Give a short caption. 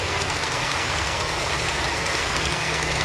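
A long string of empty G-scale model hopper cars rolling past on garden-railway track: the steady running noise of many wheels on the rails, with a low uneven rumble and a thin, steady high whine over it.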